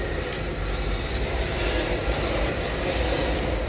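Electric MST RMX 2.0 RC drift car running on concrete: faint high-pitched brushless motor whine rising and falling in short revs, over a steady low rumble and a constant hum.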